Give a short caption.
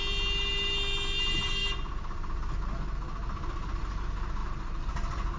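Car horn tooting.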